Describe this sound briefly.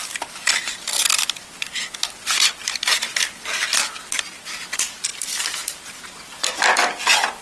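Scissors cutting through cardstock: a scattered series of sharp snips, with short bursts of paper rustling as the cardstock is handled.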